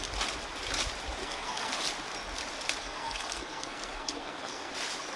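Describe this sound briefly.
Dry leaves and twigs crunching and rustling under bare feet moving over a leaf-littered rocky slope.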